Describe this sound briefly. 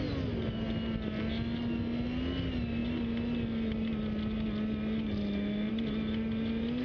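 Snowmobile engine running under way.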